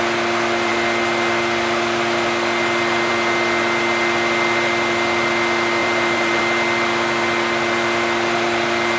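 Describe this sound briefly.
Echo two-stroke backpack leaf blower running steadily at a constant speed: a steady rush of air with an even hum.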